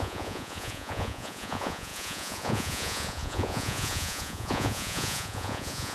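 Wind buffeting the microphone over choppy water, with waves splashing every second or so.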